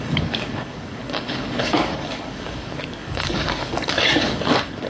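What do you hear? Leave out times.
Close-miked crunchy chewing of a spiced puffed-rice and puri chaat, with a spoon scraping and clinking in a metal bowl between bites: a quick, irregular crackle of bites and clinks.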